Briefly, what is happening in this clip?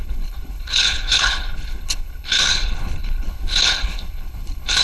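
Five sharp single shots from an airsoft rifle in a bare concrete corridor: the first two close together.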